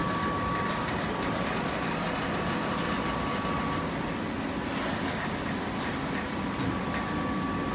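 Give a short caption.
Horizontal hydraulic baler running: a steady mechanical hum with faint held tones and no distinct strokes.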